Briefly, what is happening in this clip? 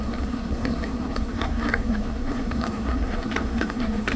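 Two dachshund puppies eating dry kibble from a bowl.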